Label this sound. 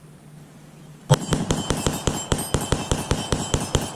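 pistol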